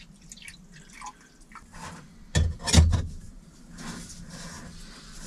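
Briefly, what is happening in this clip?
Clicks and rattles of containers being handled, and water poured from a plastic bottle into a small pot.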